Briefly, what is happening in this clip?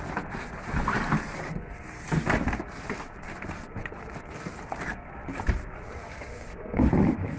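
Plastic wrapping crinkling and cardboard scraping as a bagged Epson M2140 printer is worked loose and lifted out of its shipping box.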